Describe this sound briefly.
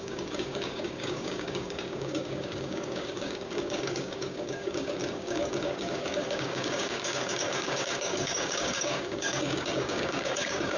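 Wire whisk beating cocoa brownie batter in a glass measuring jug.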